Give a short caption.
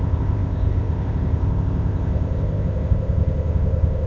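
Semi truck's diesel engine and road noise heard from the cab while driving.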